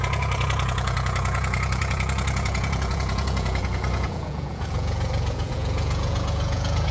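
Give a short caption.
IMT 549 DV tractor's diesel engine running steadily while it drives a rear-mounted atomizer mist-blower sprayer, whose fan adds a rushing hiss over the engine note.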